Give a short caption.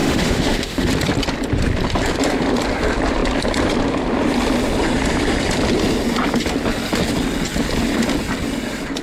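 Mountain bike rolling fast down a dirt singletrack: steady tyre and riding noise, with frequent short rattles and knocks from the bike over bumps.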